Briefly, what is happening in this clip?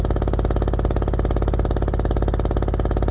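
Dayton Audio Epique E150HE-44 subwoofer driver, bare on the bench, driven with a low-frequency test tone and pushed to its maximum excursion: a steady low tone with many overtones.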